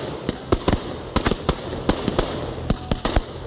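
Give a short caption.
Aerial fireworks firing in a rapid, continuous barrage.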